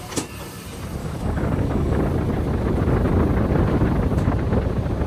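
Two sharp knocks, then a loud, rough rumble of wind buffeting the microphone that builds about a second in.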